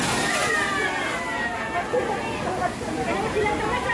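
A sea wave breaking and splashing against the rocks at the mouth of a sea cave, loudest in the first second, with people's voices over it.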